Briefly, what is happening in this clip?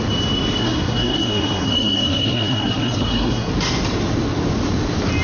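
Chekkalu deep-frying in a black iron kadai of hot oil: a steady sizzling bubble, with a metal slotted ladle scraping and clinking against the pan.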